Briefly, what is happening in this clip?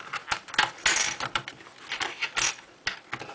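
Plastic Lego bricks clicking and clattering as they are handled and pressed onto a baseplate, in bursts of rapid clicks with a quieter spell between.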